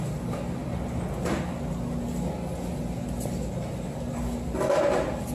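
Wire shopping cart rolling over a hard store floor, its wheels rumbling steadily and its loaded frame rattling, with a louder clatter about four and a half seconds in.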